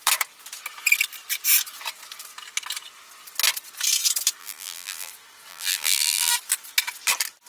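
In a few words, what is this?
power drill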